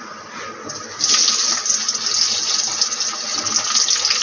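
Raw mango pieces tipped into hot mustard oil in a steel kadai: the oil starts sizzling suddenly about half a second in and keeps up a steady, loud hiss with small crackles.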